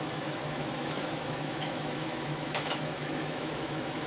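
Steady rushing noise of a commercial wok range running, its gas burners and extraction going, with a steady low hum underneath. A single light click sounds just under three seconds in.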